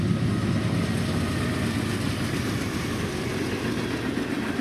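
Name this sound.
freight train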